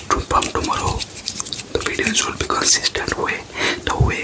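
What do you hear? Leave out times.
Fast ASMR hand sounds close to the microphone: hands and fingers rubbing, tapping and clicking in quick runs, mixed with whispered mouth sounds.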